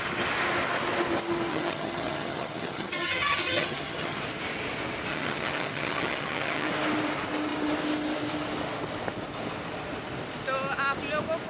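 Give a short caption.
Wind and road noise while riding a motorcycle along a busy highway among trucks.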